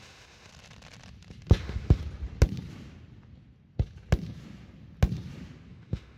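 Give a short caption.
Aerial fireworks display.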